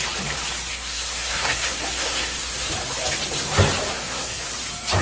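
Pan of noodle water boiling hard on a gas burner, bubbling and frothing. A heavy knock comes a little before four seconds, and a few more knocks near the end.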